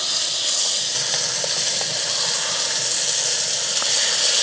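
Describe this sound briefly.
Thin pieces of lamb frying in a little oil on a very hot grill plate.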